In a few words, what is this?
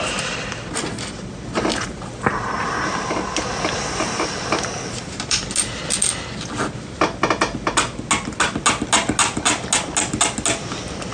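hobby knife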